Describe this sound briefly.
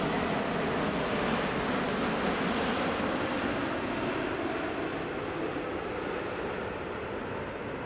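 Airbus A380-841's four Rolls-Royce Trent 900 turbofans on landing approach, flying low past.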